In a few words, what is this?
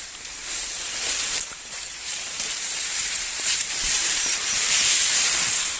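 rustling vegetation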